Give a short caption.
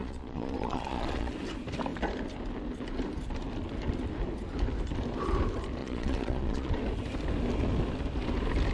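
YT Capra mountain bike riding down a wet dirt trail.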